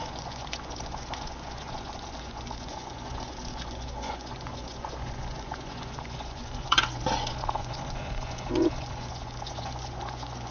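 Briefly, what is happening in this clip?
Pot of bean broth simmering on the stove with a soft, steady bubbling. A metal spoon clinks sharply against the pot and bowl a few times as broth and dumplings are ladled into a ceramic bowl.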